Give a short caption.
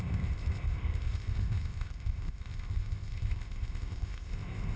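Mazda Miata's four-cylinder engine and road noise while driving: a steady deep rumble throughout.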